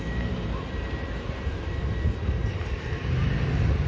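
SUVs rolling slowly past at close range, a low engine and tyre rumble that grows louder near the end as a second vehicle comes close.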